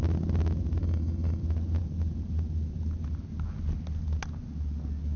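Loud, steady low rumble.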